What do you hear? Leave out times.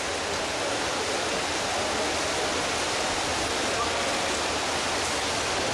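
Steady churning and splashing of water as water polo players swim hard through the pool, heard as an even rushing noise.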